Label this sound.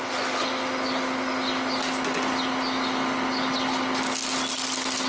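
plastic bag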